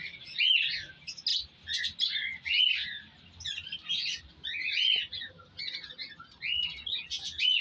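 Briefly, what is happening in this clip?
A flock of budgerigars chirping and chattering nonstop, many short rising and falling calls overlapping one another.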